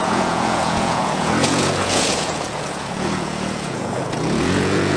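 150cc GY6 single-cylinder four-stroke engine of a Power Wheels go-kart running under throttle, its pitch wavering, dipping, then climbing about four and a half seconds in and holding steady. A brief rush of hiss comes about one and a half seconds in.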